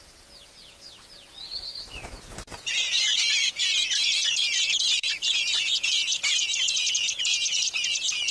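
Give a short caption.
Fieldfare nestlings begging for food at the nest.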